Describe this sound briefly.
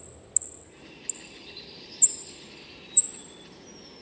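Chipping sparrow calling and singing: a few sharp, high chips that come more slowly.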